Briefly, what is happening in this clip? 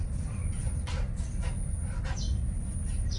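Birds chirping in short, scattered calls over a steady low background rumble.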